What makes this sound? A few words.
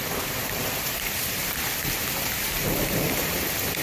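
rain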